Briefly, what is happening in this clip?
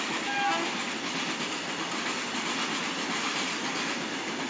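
A long freight train of open box wagons passing close by: a steady rumble and clatter of steel wheels on the rails.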